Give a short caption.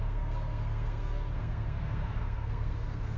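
Diesel engine of a Kenworth cement mixer truck running steadily with a low, even hum.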